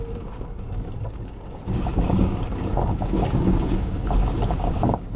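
Tracker EV electric UTV driving over rough grassy ground: low rumble from the ride with the body rattling and knocking. It gets louder about one and a half seconds in.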